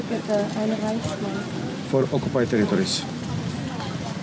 Kalemegdan, (Coin seller) Belgrade - Prodavac novcica, (Coin seller)
June 2011